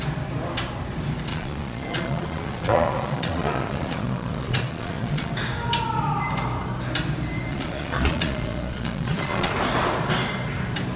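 Gym equipment clicking and clinking irregularly over a steady low hum, with a short falling squeak about five and a half seconds in.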